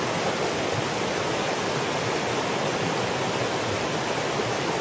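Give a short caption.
Shallow rocky stream rushing over stones in small rapids: a steady, even rush of water.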